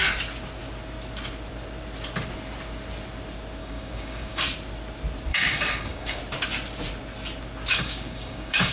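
Scattered clinks and knocks of dishes and utensils being handled on a kitchen counter, the loudest a little over halfway through, over a faint steady hum.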